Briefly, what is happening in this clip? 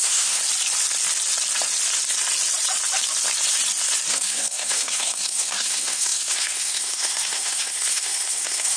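Small fish deep-frying in hot oil in an iron kadai, sizzling and spattering steadily, with a metal spatula clinking and scraping against the pan as the fish are turned.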